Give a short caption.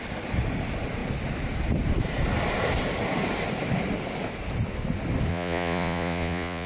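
Seawater rushing and splashing over shoreline rocks in repeated surges, with wind gusting on the microphone.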